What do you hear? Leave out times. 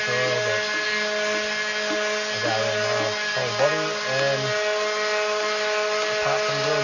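Sandpaper rubbed back and forth by hand along a resin-coated guitar neck, a steady scratchy rubbing, over a constant electric hum. Wavering pitched sounds come and go underneath.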